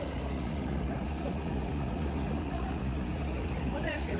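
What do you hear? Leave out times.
Idling engines of parked emergency vehicles, among them a fire truck beside the camera.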